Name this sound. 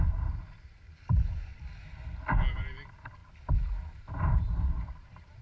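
waves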